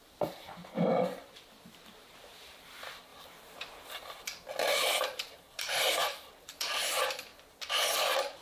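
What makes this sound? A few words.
knife cutting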